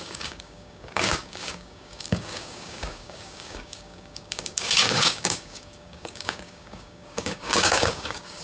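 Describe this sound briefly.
Packing tape being pulled and torn off a cardboard shipping box, with the box's flaps rustling. It comes in irregular bursts of ripping and crinkling.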